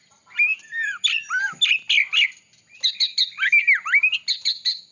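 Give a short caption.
White-rumped shama (murai batu) singing continuously in bursts of rapid, varied whistles, chirps and harsher notes, with short pauses between phrases.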